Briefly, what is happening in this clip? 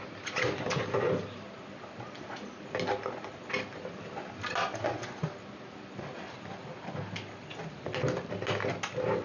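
Scattered light taps, rubs and crinkles from hands handling a rubber balloon pressed onto a plastic water bottle, coming at irregular moments with quiet stretches between.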